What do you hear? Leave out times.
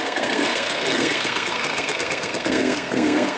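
GasGas dirt bike engine revving in repeated short bursts of throttle.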